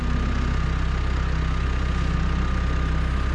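New Holland T2420 compact tractor's diesel engine idling steadily.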